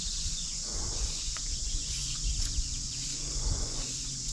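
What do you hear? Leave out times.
A steady, high-pitched insect chorus, with irregular low rumbles and knocks now and then.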